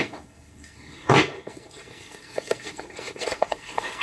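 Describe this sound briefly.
Handling noise on a wooden workbench.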